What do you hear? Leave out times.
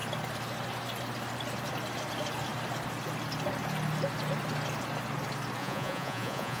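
Reef aquarium water trickling and splashing steadily, with a constant low hum underneath.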